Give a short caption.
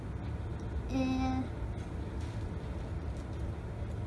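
A steady low hum.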